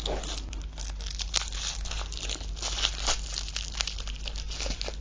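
A plastic lollipop wrapper crinkling and tearing in small, irregular crackles as it is peeled off candy that has stuck to it.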